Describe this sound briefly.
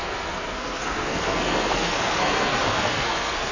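Ocean waves washing onto a sandy beach.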